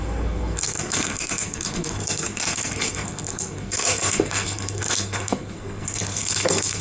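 Hands handling a paper receipt and the plastic shrink wrap on a phone box, making irregular crinkling and crackling that starts about half a second in.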